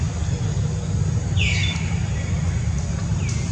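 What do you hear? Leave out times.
Outdoor ambience.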